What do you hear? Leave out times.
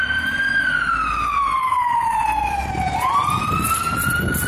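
Fire truck's diesel engine rumbling.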